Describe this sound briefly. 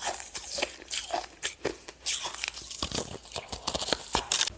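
Close-miked crunching of ice being bitten and chewed, many irregular crisp crackles. The first stretch is bites from a yellow frozen ice block.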